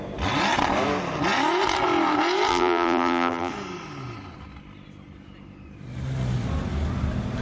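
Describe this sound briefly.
Tuned BMW M cars with aftermarket exhausts accelerating hard one after another. In four separate bursts each engine revs up through the gears, the pitch climbing and dropping back at every shift, with a few sharp cracks from the exhaust in between.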